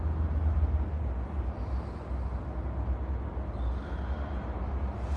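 Steady low rumble of outdoor background noise, with no clear single event.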